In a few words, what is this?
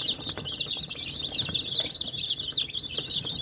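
chicks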